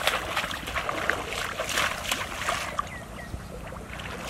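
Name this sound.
water splashing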